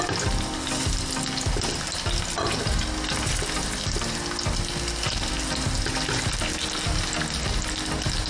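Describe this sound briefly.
Fish patties sizzling in hot fat in a frying pan, with scrapes and taps of a wooden spatula and metal spoon against the pan as they are turned.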